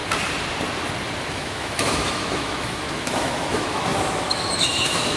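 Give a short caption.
Badminton rackets striking a shuttlecock during a doubles rally.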